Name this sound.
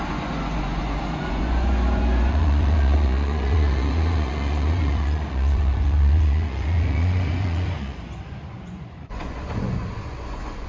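garbage truck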